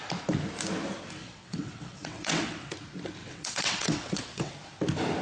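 Shell of a large cooked mantis shrimp cracking as it is pulled apart and peeled by hand: irregular sharp cracks and crackles, the loudest about two and three and a half seconds in.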